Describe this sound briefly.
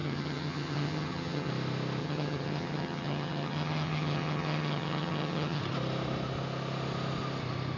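Honda Rebel 500's parallel-twin engine running under way, its pitch rising and falling several times as the ride goes on, over a steady rush of wind and road noise.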